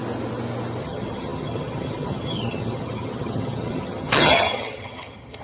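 A single 9mm pistol shot from a Glock 19 Gen 3.5, about four seconds in, with a short ring-out. Two faint clicks follow about a second later.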